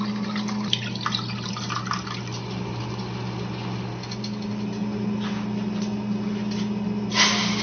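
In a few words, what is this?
water tap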